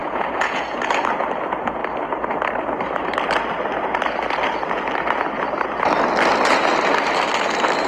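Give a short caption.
Fireworks display.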